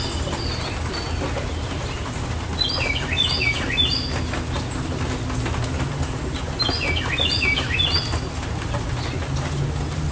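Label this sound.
bird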